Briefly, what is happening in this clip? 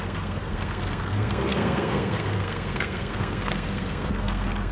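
Land Rover Discovery 2 driving slowly over gravel: its engine running steadily with tyres crunching on the stones. The sound changes abruptly a few times.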